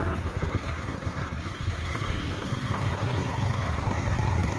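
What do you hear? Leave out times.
A motor vehicle's engine running steadily, with a constant low hum under a noisy rush.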